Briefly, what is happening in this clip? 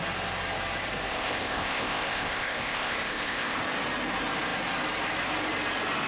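Farm tractor engine running steadily as the tractor drives up close.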